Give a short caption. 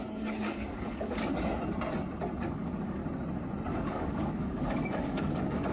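Heil Rapid Rail automated side-loader garbage truck running as it pulls up to the curb. Its hydraulic arm lifts a trash cart and dumps it into the hopper.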